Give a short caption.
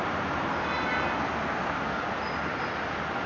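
Steady road traffic noise of passing vehicles.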